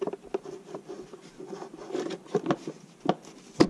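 Plastic outer casing of a Karcher K4 pressure washer being worked down onto the body: plastic rubbing and scraping with a run of light irregular knocks, then a louder click near the end as the casing clicks into place.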